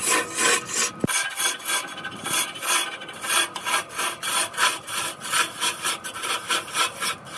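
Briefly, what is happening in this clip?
A steel turning tool scraping and cutting into a large log spinning on a wood lathe, peeling off long shavings.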